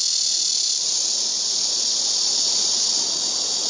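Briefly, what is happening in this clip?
Black cicada (Cryptotympana atrata) singing.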